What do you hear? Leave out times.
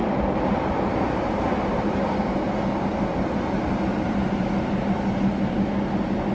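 Keihan 800 series train running through a subway tunnel, heard from the cab: a steady loud rumble of wheels on rail and running gear.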